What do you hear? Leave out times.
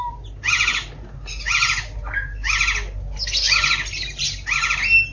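A flock of small aviary parrots chattering and squawking nonstop, a rapid, overlapping run of short high-pitched calls with hardly a gap.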